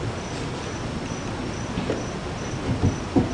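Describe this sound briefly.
Soft pats and rustles of a hand pressing a raw chicken thigh into a bowl of seasoned flour and cornmeal.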